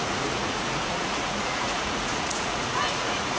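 Steady hiss of rain falling, with scattered faint drop ticks. A faint distant voice calls out about two and a half seconds in.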